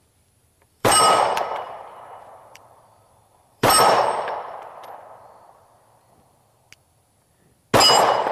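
Three slow, deliberate shots from a 9mm Glock 19 Gen 5 pistol, about three and four seconds apart. Each crack is followed by a long, fading metallic ring as the bullet hits a steel target.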